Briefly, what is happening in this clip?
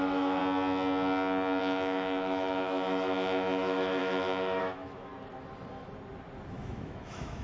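Ship's horn of the ocean liner Blue Lady (ex-SS France) giving two long blasts.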